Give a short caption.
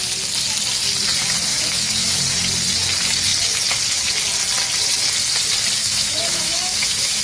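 Whole fish frying in hot oil in a metal wok: a steady sizzle with fine crackling pops throughout.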